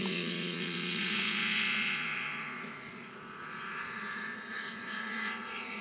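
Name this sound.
model aircraft engine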